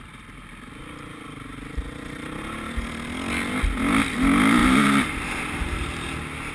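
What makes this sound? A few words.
motorcycle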